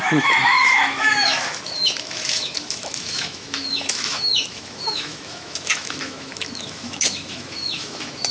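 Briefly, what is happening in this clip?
Backyard chickens.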